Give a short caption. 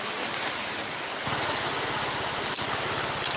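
A person eating roasted beef ribs.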